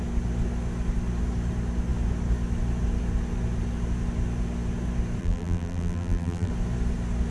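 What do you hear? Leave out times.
A steady low mechanical hum from a running machine.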